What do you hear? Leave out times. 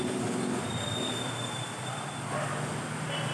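Low background rumble of passing traffic that swells and fades several times.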